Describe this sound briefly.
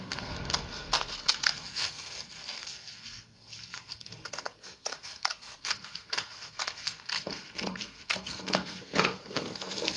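Scissors snipping through folded pattern paper, a quick run of cuts with crisp paper rustling, as a sleeve pattern piece is cut out.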